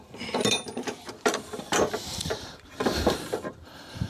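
Ratchet wrench clicking in short runs as it tightens the blade bolt on a mower deck spindle, mixed with irregular metal clanks and a brief scrape near the end.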